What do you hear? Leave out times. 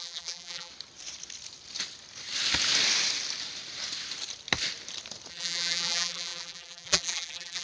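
Hand hoe chopping into dry soil while a planting pit is dug.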